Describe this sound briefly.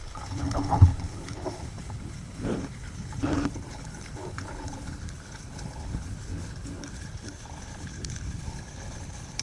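Underwater sound picked up through a speargun-mounted camera's housing.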